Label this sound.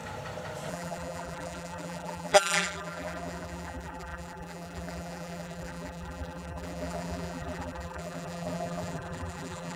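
truck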